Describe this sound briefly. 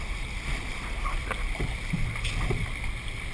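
Water rushing and splashing along the hull of a 29er sailing dinghy moving fast through chop, with scattered knocks from the boat.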